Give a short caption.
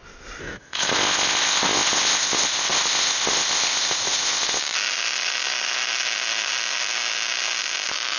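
MIG welding arc crackling and sizzling as a finish bead is run.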